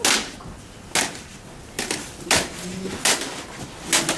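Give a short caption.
Plastic toy lightsabers clacking together in a duel, a string of about ten sharp hits at irregular spacing.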